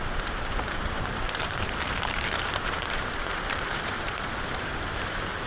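Wind and rain on an outdoor wildlife-camera microphone: a steady hiss with a low rumble, and sharp raindrops ticking close by, most of them between about a half and four and a half seconds in.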